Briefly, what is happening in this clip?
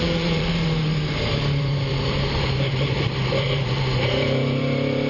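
Ford Anglia special saloon race car's engine heard from inside the cabin at racing speed. Its note climbs and holds.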